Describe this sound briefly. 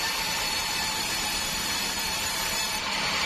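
Sawmill log band saw running steadily, a constant mechanical noise with a steady high whine.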